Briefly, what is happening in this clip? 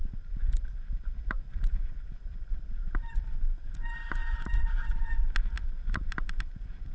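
Mountain bike riding fast over slickrock and dirt trail, with heavy wind rumble on the camera's microphone and the bike rattling and clicking over the bumps.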